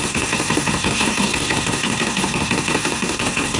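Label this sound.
model steam engine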